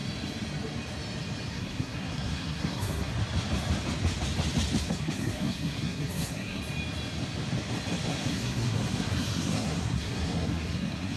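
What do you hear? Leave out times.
Freight train of tank cars rolling past, a steady rumble of steel wheels on rail that swells and eases a little as the cars go by.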